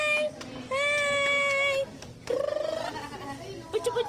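A high voice singing two long held notes, then a short quick warbling note about two and a half seconds in.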